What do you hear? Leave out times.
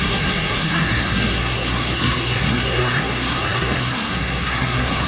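Cessna 208B Grand Caravan's Pratt & Whitney PT6A turboprop running steadily at low power on the ground.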